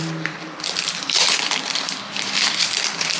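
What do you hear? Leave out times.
Thin clear plastic packaging bag crinkling and crackling irregularly as fingers handle and open it.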